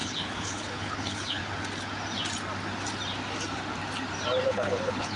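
Steady distant rush of flood water pouring through the dam's open spillway gates, with short high bird chirps repeating about once a second. A brief louder, lower sound comes about four and a half seconds in.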